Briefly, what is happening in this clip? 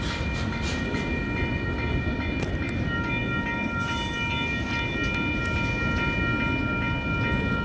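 Freight train of autorack cars rolling steadily past at close range: a heavy rumble with wheel clatter and scattered sharp clicks from the rails, and a steady high-pitched ringing over it.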